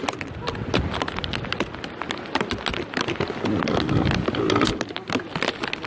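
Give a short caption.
Footsteps crunching on loose gravel, an irregular run of sharp clicks and crunches.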